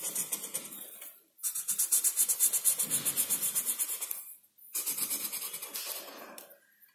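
Felt-tip marker scratching on paper in quick back-and-forth colouring strokes, several a second, in three bouts with short pauses between them.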